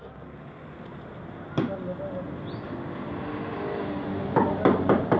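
Street traffic: the steady hum of passing cars and vans, with a sharp knock about two seconds in and a run of quick knocks near the end.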